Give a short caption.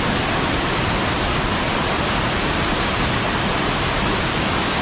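Waterfall pouring onto rocks into a pool: a steady, unbroken rush of falling water.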